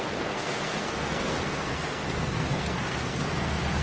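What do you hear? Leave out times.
Heavy rain pouring down steadily.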